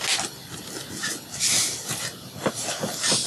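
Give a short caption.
Paper being handled and slid across a craft mat: a string of short rustles and scrapes with small taps.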